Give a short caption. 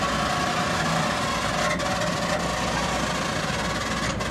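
Passenger cars rolling slowly along the track with a steady rumble.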